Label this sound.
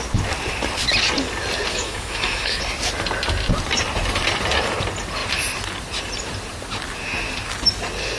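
trampoline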